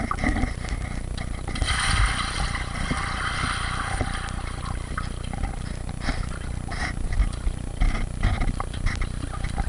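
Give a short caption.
Muffled underwater water sounds picked up by an action camera submerged in a pool, with many scattered clicks and knocks.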